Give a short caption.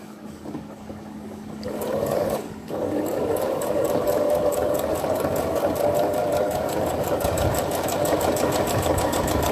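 Brother LX27NT electric home sewing machine stitching through fabric.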